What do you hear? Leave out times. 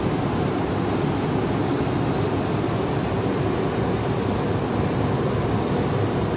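Steady roar of airliner cabin noise inside an Airbus A319 in flight.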